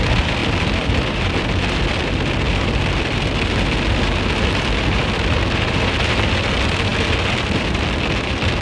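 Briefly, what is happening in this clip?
Steady rain on a moving camper van's windscreen and body, heard from inside the cab over a low rumble of the van driving on a wet road.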